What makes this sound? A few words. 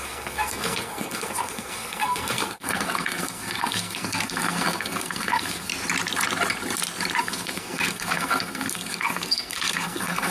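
wooden gears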